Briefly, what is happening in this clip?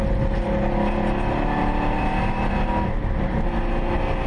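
1995 Ford Mustang SVT Cobra R's 5.8-litre V8 heard from inside the cabin on track. Its revs repeatedly climb and fall through gear changes and corners.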